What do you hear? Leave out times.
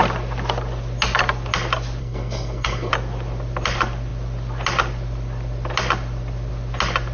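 Computer keyboard keys pressed one at a time to step through installer menus.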